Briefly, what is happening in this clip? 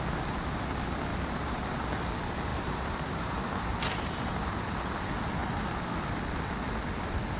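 Steady rushing noise of a swollen, fast-flowing river in heavy rain, with wind on the microphone.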